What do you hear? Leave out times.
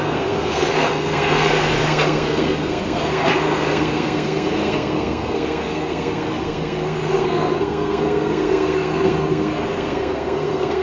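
Jet ski engine running hard to drive a flyboard through its hose, a steady drone. The water jets hiss and spray over it, swelling several times as the rider rises and turns.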